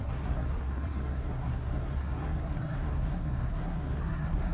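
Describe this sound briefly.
Zetor 7011 tractor's four-cylinder diesel engine running steadily while driving slowly, heard from inside the cab.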